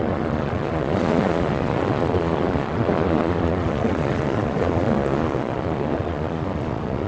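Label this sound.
surf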